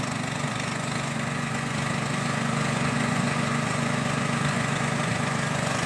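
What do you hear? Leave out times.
Fish-feed pellet machine driven by a small engine, running steadily while it presses out pellets: a constant engine drone with machine noise.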